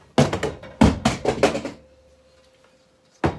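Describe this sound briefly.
Pieces of heavy steel flat bar being handled and set down on a work surface.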